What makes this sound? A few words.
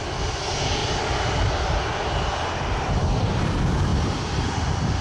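jet engine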